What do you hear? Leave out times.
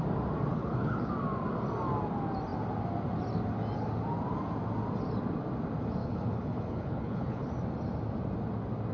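A siren wailing, slowly rising and falling in pitch, over a steady low rumble of vehicle noise.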